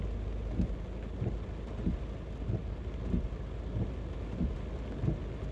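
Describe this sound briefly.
Heavy rain drumming on a car's roof and windshield, heard from inside the cabin as a dense patter of sharp drop hits over a low steady rumble.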